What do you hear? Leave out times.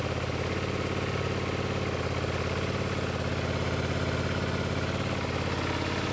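Honda GL500 Silverwing's liquid-cooled V-twin engine idling steadily soon after a choke start, run to check a newly fitted water pump mechanical seal for leaks.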